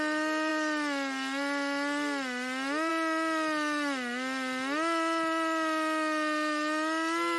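Husqvarna 395XP two-stroke chainsaw running at full throttle while ripping lengthwise through a log in an Alaskan mill. Its pitch sags and recovers three times in the middle as the engine bogs under the load of the cut. The chain is dull and cutting slowly; the operator says he should have filed or changed it before this cut.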